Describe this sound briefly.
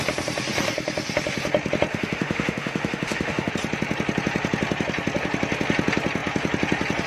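Large engine-driven table circular saw running steadily, with its big blade ripping mindi (white cedar) boards at times.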